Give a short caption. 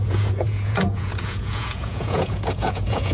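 A wrench and 13 mm socket worked onto the oil drain plug.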